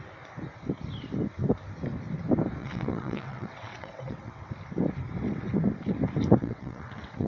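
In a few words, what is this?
wind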